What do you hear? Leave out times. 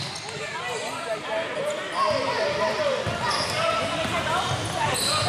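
Basketball bouncing on a hardwood gym floor.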